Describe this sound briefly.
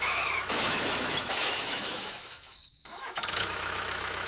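A motor running steadily with a low hum.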